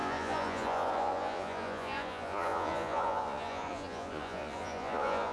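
A dog barking several times over the steady chatter of a crowd in a large indoor arena.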